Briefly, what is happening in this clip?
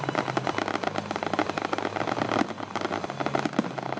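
A fireworks display: shells bursting overhead with a dense, continuous barrage of bangs and crackles.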